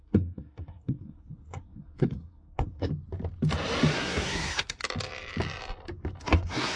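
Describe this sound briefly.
Power drill-driver running in four short spells, its motor pitch rising and falling, with clicks and knocks of handling between: screws being backed out to remove the old boat speakers.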